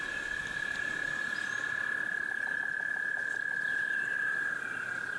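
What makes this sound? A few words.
frog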